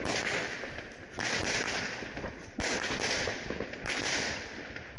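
Consumer fireworks going off shot after shot, a firework cake firing into the sky: a sharp bang about every half second to second, each followed by a fading hiss and crackle.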